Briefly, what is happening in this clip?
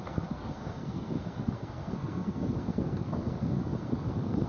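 Wind buffeting the camera microphone: a low, uneven rumble that rises and falls in gusts.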